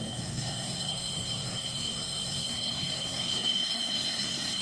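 MiG-29 fighter's twin RD-33 turbofan engines at taxi power: a steady high-pitched whine over a low rumble, slowly growing louder as the jet approaches.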